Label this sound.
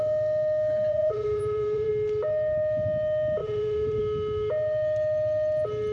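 level crossing siren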